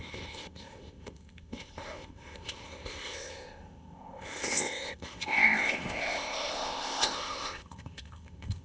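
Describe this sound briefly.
Eating cup noodles: wooden chopsticks stirring and scraping in a paper cup.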